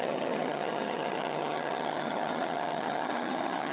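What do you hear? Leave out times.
Cider-pressing machinery running steadily, a loud continuous mechanical noise.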